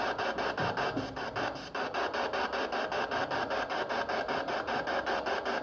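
PSB7 spirit box sweeping through radio stations: steady radio static chopped into a fast, even pulse of about seven a second.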